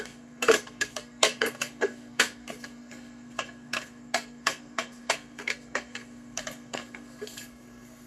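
A utensil tapping and scraping against a plastic food-chopper container to knock chopped carrots out into a bowl: a quick, irregular run of sharp clicks, about three a second, over a steady low hum.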